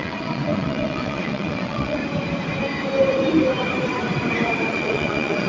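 Moscow metro train running into an underground station, its rumble and a steady high-pitched whine growing louder as it approaches.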